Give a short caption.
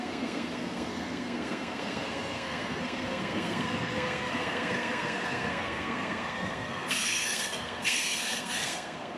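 Class 146 electric locomotive pushing a train of double-deck coaches past.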